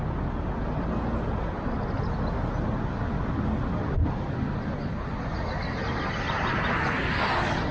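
Car driving, with a steady low rumble of engine and road noise. A single dull thump comes about four seconds in. Near the end a hiss swells and fades.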